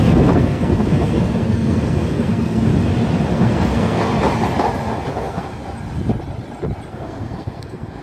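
Wheels of a freight train's open steel wagons rumbling and clicking over the rail joints as the train passes. The noise fades over the last few seconds as the brake van draws away, with a couple of sharp clicks near the end.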